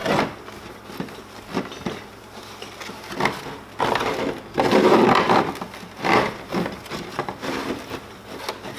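Cloth wiping over a hard plastic RC truck body (Pro-Line Monster Fusion Bash Armor) in a series of irregular rubbing strokes, a longer one near the middle, as the body is cleaned with rubbing alcohol.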